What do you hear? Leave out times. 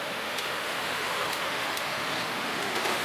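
Busy street-market ambience: a steady wash of traffic and general noise, with a few short clicks and clinks scattered through it.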